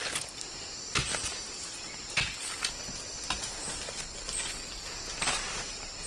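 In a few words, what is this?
digging stick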